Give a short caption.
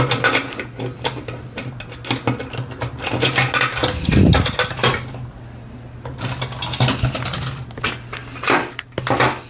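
Hard plastic pieces of an Iron Man vs Hulk battle toy clattering and clicking as they are handled, in irregular knocks of varying loudness, over a low steady hum.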